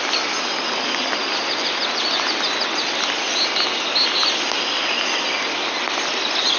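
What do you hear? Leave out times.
Steady rain falling on forest leaves, with birds chirping and trilling over it and the odd single drip.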